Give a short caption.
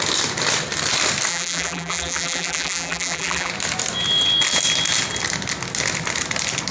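Crinkly plastic wrappers of small Cadbury Gems candy packets being handled and pulled open by hand.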